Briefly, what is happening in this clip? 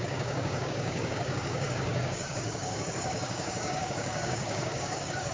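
Sawmill band saw and its drive engine running steadily while sawing bengkirai hardwood logs.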